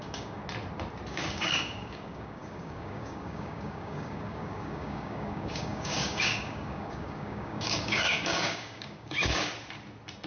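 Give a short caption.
Cordless drill driving screws into an office chair's seat base, running in several short bursts.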